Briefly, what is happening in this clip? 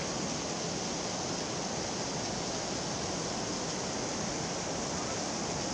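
Heavy tropical rain pouring down steadily: a dense, even hiss of water that does not let up.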